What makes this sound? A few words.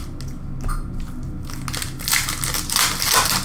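card pack wrapper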